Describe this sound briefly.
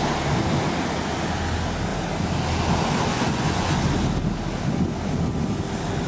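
Small sea waves breaking and washing up on a sandy beach, a steady surf wash, with wind buffeting the microphone.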